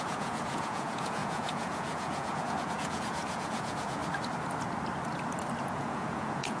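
Water and gravel washing and swirling in a plastic gold pan as it is worked, a steady swishing, with one sharp click about six and a half seconds in.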